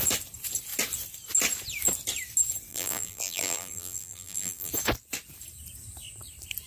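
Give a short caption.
Footsteps and rustling on a dirt field path: a run of irregular short crunches and clicks.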